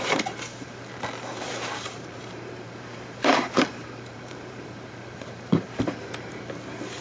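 Hand rubbing over the back of a gel plate mounted on an acrylic block, pressed onto a journal page: two soft brushing stretches. Then a sharp hard clack about three and a half seconds in, the loudest sound, with a smaller one just after, and two duller knocks around five and a half seconds in, as the acrylic-backed plate is handled and set down.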